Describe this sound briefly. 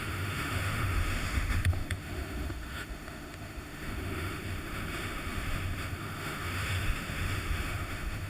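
Snow hissing under a rider's board or skis while carving downhill in soft snow.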